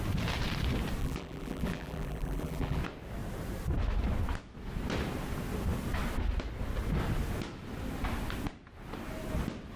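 Aerial fireworks shells bursting, with a bang about every second and a low rumble carrying on between them.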